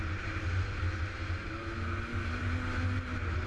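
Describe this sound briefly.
Dirt bike engine running as it is ridden along a gravel road, heard from a helmet-mounted camera with wind noise.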